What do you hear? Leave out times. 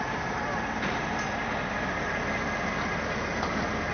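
Diesel freight locomotive sounding its horn.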